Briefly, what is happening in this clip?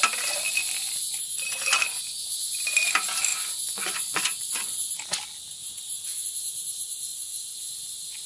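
A steady high-pitched chorus of crickets that swells and fades.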